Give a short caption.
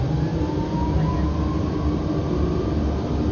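KAMAZ-6282 electric bus driving, heard from inside the cabin.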